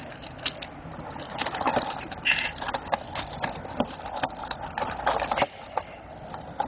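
Handling noise close to the microphone: rustling and scraping with scattered clicks and knocks.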